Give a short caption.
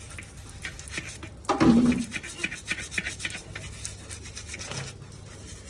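Toothbrush scrubbing the soapy plastic tap of a clay water pot, a quick, irregular scratchy rubbing.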